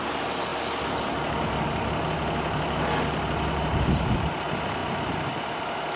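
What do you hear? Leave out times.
2009 Seagrave Marauder II fire engine's diesel running steadily, building up as the rig rolls out of the firehouse bay.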